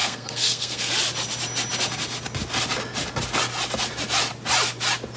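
Large paintbrush loaded with thin oil wash swept across a stretched canvas in big strokes: faint, repeated scratchy brushing.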